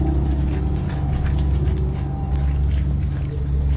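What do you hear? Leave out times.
Close-miked eating sounds: chewing of noodles and paratha dipped in pea curry, with many short wet mouth clicks and smacks, over a steady low hum that swells and fades at a regular pace.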